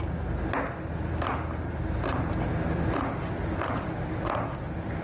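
Kitchen knife slicing Indonesian bay leaves (daun salam) on a wooden cutting board: seven separate chops, about one every three-quarters of a second.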